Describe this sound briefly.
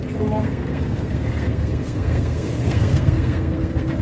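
Motorhome engine and drivetrain heard from inside the cab while driving slowly, a steady low rumble with a faint held tone above it.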